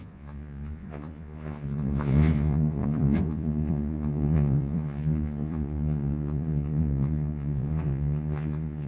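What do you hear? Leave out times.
Ford F-150 pickup with a front snowplow working through a snowy driveway, heard from inside the cab: a low engine rumble that swells as the truck pushes snow, with many clicks and rattles.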